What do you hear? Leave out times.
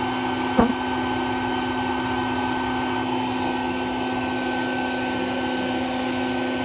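Bee vacuum motor running steadily with an even hum.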